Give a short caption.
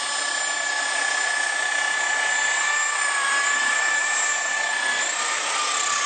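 Rotary buffer running with a steady high whine as its foam pad polishes a car's door window trim; the pitch sags slightly a couple of times as the pad is pressed against the work.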